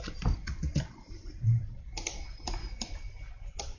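Irregular clicks of a computer keyboard and mouse, as shortcuts are pressed to select and duplicate a set of nodes.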